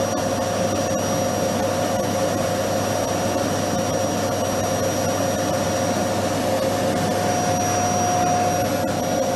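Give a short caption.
Vacuum cleaner motor running steadily.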